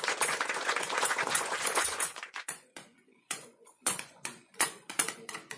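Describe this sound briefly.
Two metal Beyblade spinning tops clattering against each other and the sides of a plastic basin.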